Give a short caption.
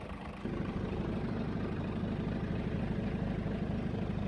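Scania R truck's inline-six diesel engine idling steadily, heard up close in the open engine bay.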